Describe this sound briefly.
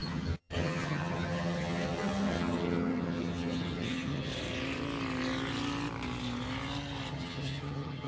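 Car engines revving hard, their pitch climbing and falling.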